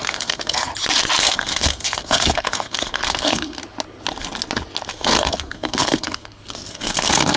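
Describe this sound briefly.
Cellophane wrapper of a 2021 Donruss football cello pack being torn open and crumpled by hand.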